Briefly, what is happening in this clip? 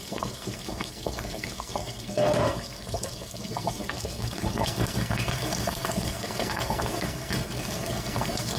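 Mutton curry bubbling at a simmer in an open pot while a wooden spatula stirs it, with small scrapes and clicks.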